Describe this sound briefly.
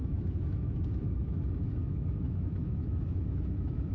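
Boeing 787-10 jet engines at takeoff thrust, heard from inside the cabin during the takeoff roll: a loud steady roar with a thin whine climbing slowly in pitch as the airliner gathers speed down the runway.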